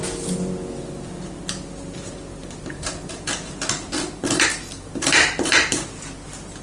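A series of short, sharp, irregular clicks and taps, like kitchen utensils knocking on a bowl or counter during pastry-cream preparation. They bunch in the second half, with the loudest a little after the middle.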